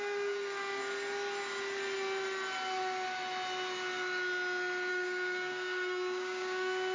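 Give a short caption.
Table saw running as a mitred frame held upright in a jig is pushed through the blade, with brief sharper bursts as the blade cuts into the corner.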